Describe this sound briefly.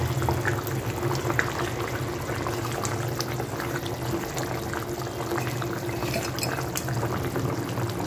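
Curry gravy simmering in a pan, bubbling with many small pops, as fried prawn fritters are dropped into it. A steady low hum runs underneath.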